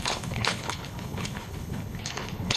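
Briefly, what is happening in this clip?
Plastic flour bag crinkling as wholemeal flour is poured from it into a stainless steel bowl.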